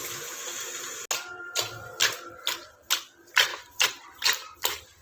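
A steady hiss, then after a sudden cut a steel spoon stirring figs in jaggery syrup in a steel pot, knocking and scraping against the pot in a steady rhythm of about two strokes a second.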